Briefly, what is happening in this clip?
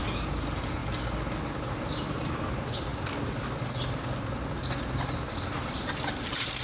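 Street ambience: a steady low rumble of traffic, with small birds chirping over it in many short, repeated notes.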